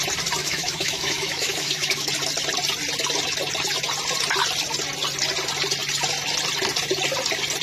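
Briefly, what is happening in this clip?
Steady rush of water in a koi pond, with a few short splashes as koi feed on floating pellets at the surface, over a faint steady low hum.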